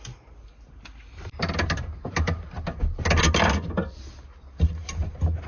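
A pickup's metal tyre-changing tools clanking and rattling as they are unfastened and lifted out of their stowage. The handling is busiest from about one and a half to three and a half seconds in, with a few separate sharp clicks after that.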